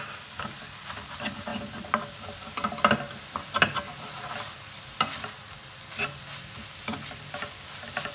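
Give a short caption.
Spatula stirring and scraping drumstick leaves and scrambled egg around a steel kadai, with irregular clicks and scrapes against the pan over a steady frying sizzle.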